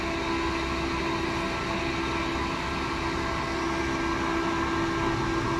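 Server cooling fan running at speed, a steady rush of air through its ducting with a constant hum.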